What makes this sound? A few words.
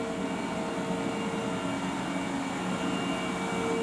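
train equipment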